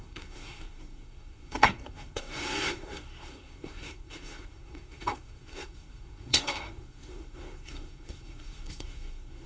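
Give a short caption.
Scattered knocks and clinks of metal engine parts and tools being handled on a GM Ecotec engine block, about half a dozen separate hits with a brief scrape between, over a low steady background.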